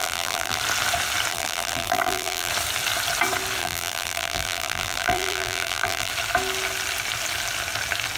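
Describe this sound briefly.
Oil frying in a stainless steel pot.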